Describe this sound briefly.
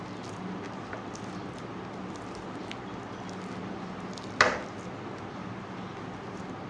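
Bare hand squeezing and mashing soft taro and dried-fish paste on a ceramic plate: quiet squishing over a steady background hiss.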